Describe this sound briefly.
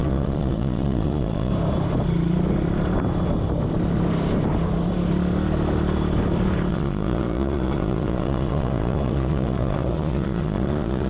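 ATV engine running steadily under way, its pitch rising and falling slightly as the throttle varies.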